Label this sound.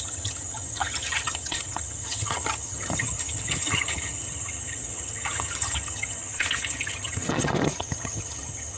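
water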